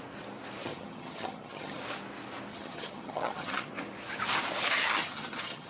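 A rolled diamond-painting canvas being unrolled by hand from its plastic wrapping: paper and plastic crinkling and rustling, with louder crinkles about three and a half and five seconds in.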